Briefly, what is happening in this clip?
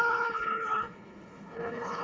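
An infant crying in two long, steady, high-pitched wails.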